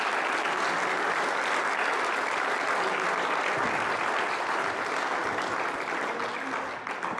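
Large indoor audience applauding steadily, the clapping dying away near the end.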